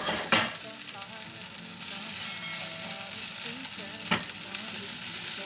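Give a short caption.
Food sizzling in hot oil in a pan on a gas cooktop, with a few sharp knocks against the pan.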